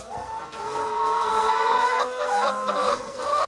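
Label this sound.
chicken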